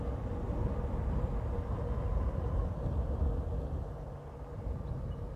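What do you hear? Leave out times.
Motorcycle engine running steadily on the move, with rumbling wind and road noise.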